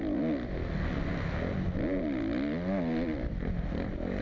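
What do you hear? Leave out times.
Onboard sound of a Suzuki motocross bike's engine ridden at race pace.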